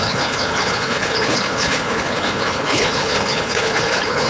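Felt-tip marker writing on paper: a run of faint, short scratching strokes as letters are drawn.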